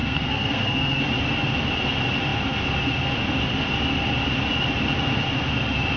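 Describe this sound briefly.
Steady mechanical hum with a thin, high whine held above it and no change in pitch or level.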